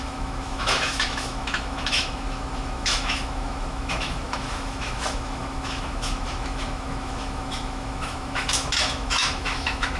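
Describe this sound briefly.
Scattered short metallic clicks, clinks and scrapes of a socket and long breaker bar being handled and fitted onto the cylinder head bolts of an engine, over a steady background hum.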